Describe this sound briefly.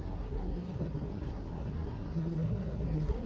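Cummins ISL9 diesel and drivetrain of a 2013 Gillig BRT transit bus, heard from inside the cabin while the bus drives: a steady low rumble with a thin whine that rises and falls several times as the bus speeds up and slows.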